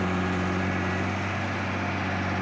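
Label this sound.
excavator engine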